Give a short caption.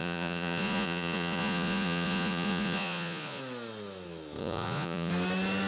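Komatsu G2K brush cutter's small two-stroke engine idling.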